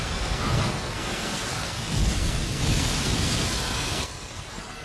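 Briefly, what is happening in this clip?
Tsunami wave breaking and surging ashore: a loud rushing noise over a deep rumble.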